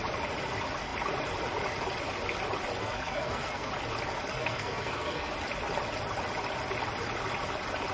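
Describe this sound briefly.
Shallow stream flowing steadily, a faint, even trickle and rush of water over rocks.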